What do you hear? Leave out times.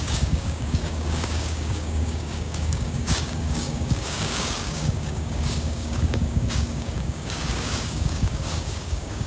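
Boots scraping and kicking dry leaf litter across the forest floor in irregular swishes, with shuffling footsteps, as the ground is cleared for a shelter spot.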